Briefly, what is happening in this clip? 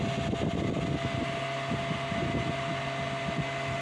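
A 3-inch Attwood Turbo 12-volt inline bilge blower runs steadily at full speed: a steady whine over a rush of air.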